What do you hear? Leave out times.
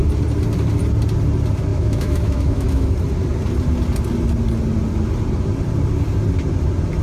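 Interior rumble of a moving city bus: steady low engine and road noise heard from inside the cabin.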